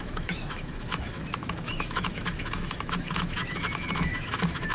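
Hand chisel cutting into hardwood: an irregular string of sharp clicks and knocks as the steel blade chops and pares chips out of the joint. The loudest knock comes near the end.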